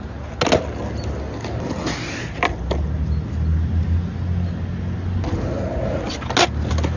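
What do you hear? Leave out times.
Skateboard wheels rolling over asphalt and concrete in a low, steady rumble, broken by about a dozen sharp clacks as the board pops and lands on the pavement and curb.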